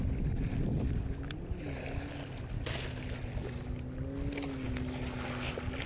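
Wind rumbling on the microphone with a few handling knocks at first. From about one and a half seconds in, a distant engine drones steadily at a low pitch, wavering slightly.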